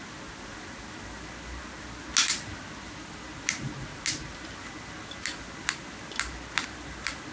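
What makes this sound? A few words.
remote control buttons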